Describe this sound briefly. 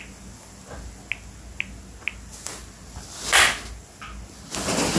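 Several faint tapping clicks.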